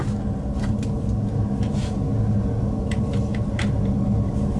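A pen scratching in short strokes on a lined paper notepad, heard as a few brief scratchy taps over a steady low electrical hum.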